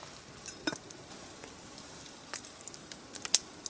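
Small campfire crackling faintly, with scattered sharp clicks and light knocks as a metal cook pot is handled and hung over the flames.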